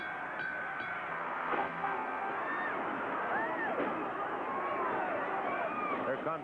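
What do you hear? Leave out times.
Large arena crowd yelling and screaming steadily, many voices overlapping, during a wrestling brawl in the ring.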